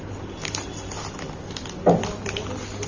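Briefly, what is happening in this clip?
Clear plastic sleeve on a new smartphone crinkling as the phone is handled and the plastic is peeled back.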